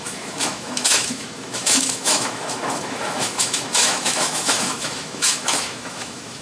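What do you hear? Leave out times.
Kitten scratching and digging in granular cat litter: faint, irregular short rakes of its paws through the granules, coming in clusters with brief pauses.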